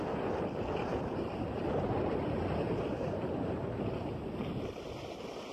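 Skis sliding and scraping over packed snow, with wind rushing over the phone's microphone; the rush swells in the middle and eases near the end.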